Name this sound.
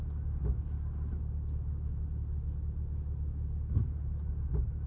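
car interior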